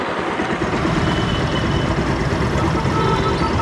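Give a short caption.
Road traffic: motorbikes and other vehicles passing.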